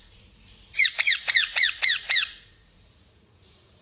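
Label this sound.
parakeet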